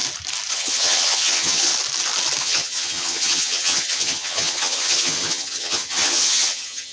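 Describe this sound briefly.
Clear plastic packaging crinkling and rustling as a large A3 portfolio is pulled out of its plastic bag.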